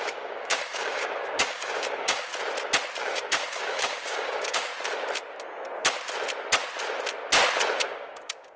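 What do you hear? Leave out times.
UTS-15 12-gauge pump-action bullpup shotgun firing a string of shots, with lighter clacks of the pump action between them.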